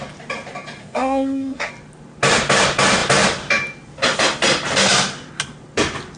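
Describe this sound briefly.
A baby eating macaroni with her fingers from a plastic bowl: runs of sharp clicks, taps and knocks from her hand in the bowl and at her mouth, in three bursts.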